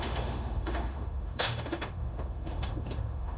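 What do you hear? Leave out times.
Sharp metal clanks and knocks of parts and tools being handled at a steel bench vise.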